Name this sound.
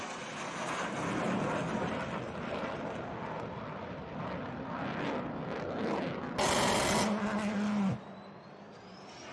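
jet aircraft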